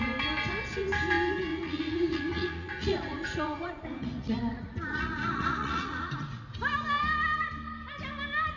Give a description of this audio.
Walking around in the park, Traffic Sound, Sony PCM D50+ Soundman OKM II